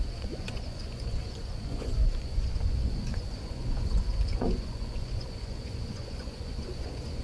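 Water lapping against a small aluminium boat's hull, with a low rumble from wind and water. A steady high-pitched drone sits over it, and there are a few faint clicks.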